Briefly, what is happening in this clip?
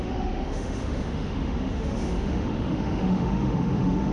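Milan Metro Line 2 train pulling into an underground station: a loud rumble of wheels and traction motors, with a whine that slides down in pitch as the train brakes.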